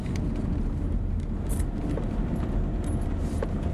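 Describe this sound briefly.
Cabin noise of a 2010 Ford Tourneo Connect driving on a rough dirt road: a steady low rumble of engine and tyres on the unpaved surface, with a few short knocks and rattles as the van jolts over bumps.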